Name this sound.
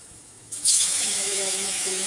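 sizzling water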